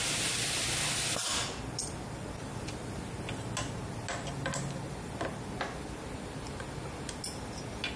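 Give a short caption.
Drill press boring a screw hole into a Jaguar XK aluminium cylinder head.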